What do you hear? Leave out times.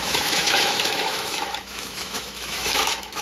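Ice cubes poured from a plastic bag into a bucket of liquid brine, clattering and splashing in a dense run of clicks.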